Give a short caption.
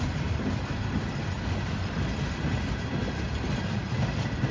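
BNSF manifest freight train's empty flatcars and gondolas rolling past.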